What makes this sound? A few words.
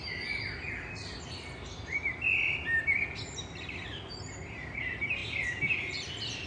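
bird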